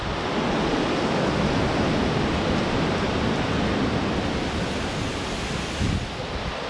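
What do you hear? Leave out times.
Hurricane wind and rain: a dense, steady rush of storm noise with wind buffeting the microphone.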